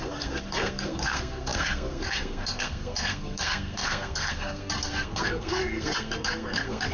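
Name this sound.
utensils on pan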